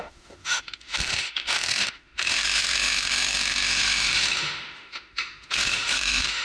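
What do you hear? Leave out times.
Cordless drill/driver running on a small metal sensor bracket in several bursts.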